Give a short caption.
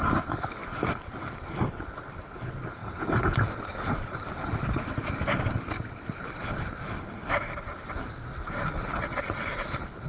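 Shallow river water sloshing and splashing around a wading angler's legs and a landing net, with a few short, sharp splashes scattered through.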